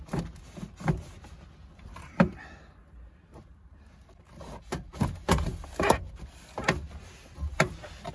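Plastic interior door trim panel of a 1997 Toyota Corolla being pulled and worked loose by hand: a scattered series of sharp knocks and clicks, more frequent in the second half.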